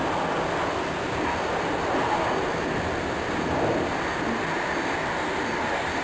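InterCity passenger train running through a tunnel, heard from inside its last carriage: loud, steady wheel-and-rail running noise with mild swells.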